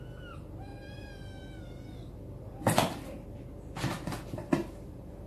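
Ragdoll kittens mewing: a short high mew, then a longer mew that falls slightly in pitch. About two and a half seconds in comes a loud thump, then a few more thumps and scuffles a second later as the kittens tumble in play.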